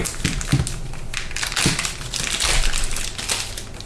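Black plastic wrapper on a sports-card pack crinkling and crackling in irregular rustles as it is handled and unwrapped by hand.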